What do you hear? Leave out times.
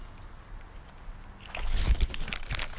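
A hooked green sunfish splashing at the surface as it is reeled to the side of a kayak and lifted out of the water.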